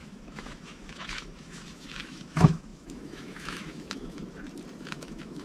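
Footsteps crunching through snow and brittle twigs, with light knocks of wood being handled. One dull thump stands out, about halfway through.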